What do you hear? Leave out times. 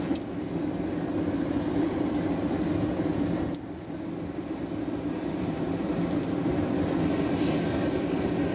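Waste-oil burner with its electric blower firing a brick furnace.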